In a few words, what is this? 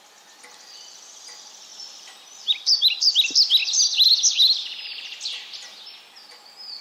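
animal call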